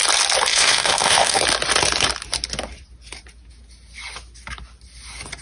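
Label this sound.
foil wrapper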